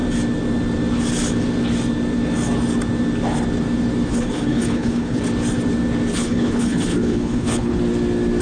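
Pen scratching across a sheet of paper on a countertop in irregular short strokes, hand-lettering a note, over a steady low background hum.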